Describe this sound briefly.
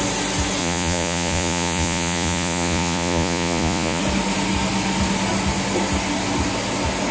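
Water spraying from a hand-held bidet sprayer onto a tiled floor drain: a steady rush of running water with a steady low hum beneath.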